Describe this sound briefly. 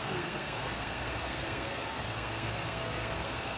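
A steady, even hiss, like a fan or rushing air.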